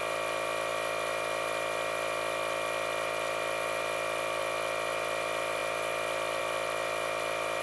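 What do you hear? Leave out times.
Milwaukee M12 12-volt compact inflator's compressor running steadily under load while filling a low tire. The pressure is still far below its 12 psi set point.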